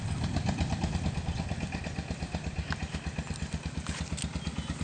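Small engine running steadily out of sight, a low even pulse of about ten beats a second.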